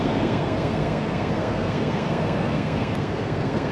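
Steady low rumble with a hiss above it, cutting in abruptly: outdoor harbour noise around a fireboat spraying water from its water cannons.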